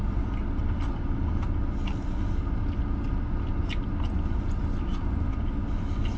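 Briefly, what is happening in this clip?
Steady low rumble of a car idling, heard from inside the cabin, with faint scattered clicks and rustles of someone chewing a burger and handling its wrapper.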